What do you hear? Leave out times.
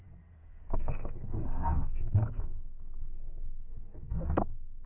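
Muffled knocks, clicks and water noise with a low rumble, heard underwater through a submerged camera. It comes in two loud stretches.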